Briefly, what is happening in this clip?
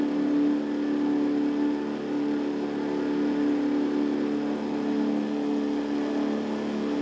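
Boat's outboard motor running steadily, its drone holding one even pitch with a hiss of noise over it.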